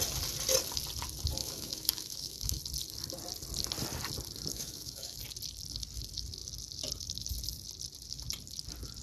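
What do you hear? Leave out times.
Food sizzling as it cooks, with scattered light clicks and crackles.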